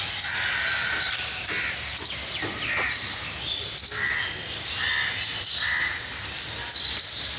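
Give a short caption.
Birds calling and chirping all around, many short overlapping calls in quick succession over a low, steady outdoor background noise.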